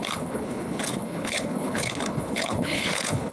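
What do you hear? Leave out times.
Small tuna knife scraping blood from inside a rock blackfish's rib cage, in about ten short, uneven strokes of the blade against the bones.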